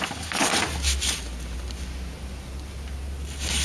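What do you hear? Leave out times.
Paper rustling as a large folded printed chart is unfolded and handled, in two spells.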